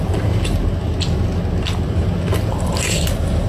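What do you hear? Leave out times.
Close-up mouth sounds of biting and chewing cooked squid soaked in chili sauce.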